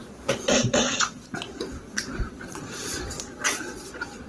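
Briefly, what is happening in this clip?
Someone eating rice and curry by hand: irregular wet clicks and smacks of chewing, with fingers mixing food on a metal plate.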